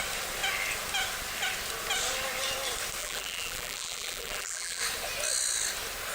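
Lake waterbirds calling faintly: a string of short calls about two a second, then three louder, harsher calls between about four and five and a half seconds in.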